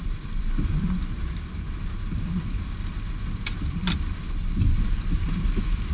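Steady low rumble of a stationary vehicle in heavy rain, with a faint hiss of rain above it and two light ticks half a second apart about three and a half seconds in.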